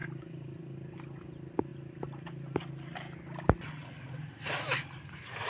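Floodwater being scooped by hand and thrown over a mud bund: a few sharp clicks, then a splash about every second near the end as each handful of water is flung across. A steady low hum runs underneath until about two-thirds through.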